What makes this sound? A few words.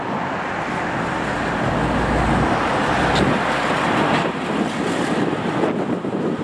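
diesel locomotive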